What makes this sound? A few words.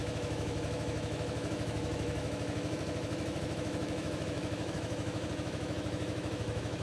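scooter engine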